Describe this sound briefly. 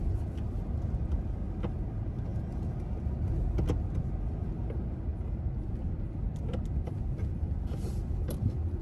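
A vehicle travelling along a road: a steady low rumble of road and engine noise, with a few faint clicks.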